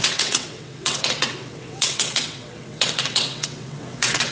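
Hands slapping, fists hitting open palms as two players pump out a game of rock, paper, scissors: clusters of three or four sharp slaps, about once a second, five times over.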